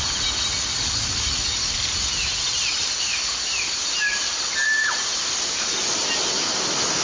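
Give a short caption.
Layered tropical rainforest ambience: frogs croak in short, repeated calls over a steady high-pitched chorus.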